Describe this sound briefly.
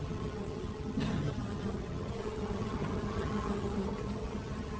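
A swarm of honeybees buzzing as they forage: a steady, slightly wavering hum of many wingbeats.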